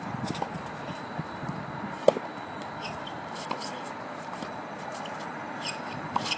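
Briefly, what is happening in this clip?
Tennis ball knocks.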